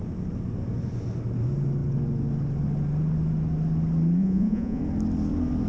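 Bass boat's outboard motor running under way and throttling up. Its pitch steps up about one and a half seconds in and climbs again a little past the middle.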